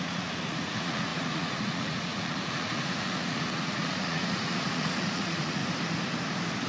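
Steady rushing noise of ocean surf and wind at the shore, with a faint low hum underneath.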